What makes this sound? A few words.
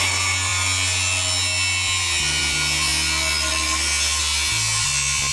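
cutoff wheel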